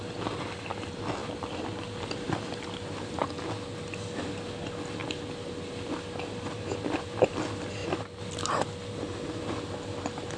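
Close-miked mouth sounds of eating a soft, creamy dessert from a metal spoon: many small wet clicks and smacks, with a few sharper clicks near the end. A faint steady hum runs underneath.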